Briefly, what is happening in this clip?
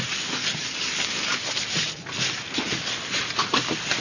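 Tissues rustling and rubbing across a desk as spilled water is wiped up, with scattered small knocks and clicks of objects being moved.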